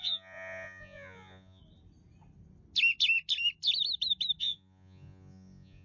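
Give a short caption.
Orange-headed thrush (anis merah) singing.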